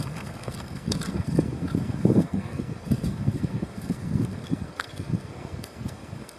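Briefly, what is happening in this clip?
Irregular soft thumps, scuffs and rustling from a small fish being handled and unhooked on packed snow, with a few sharp clicks.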